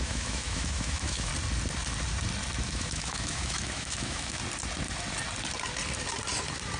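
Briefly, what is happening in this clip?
Wood fire crackling in the firebox of a concrete-brick rocket stove, with irregular sharp pops and snaps over a low rumble.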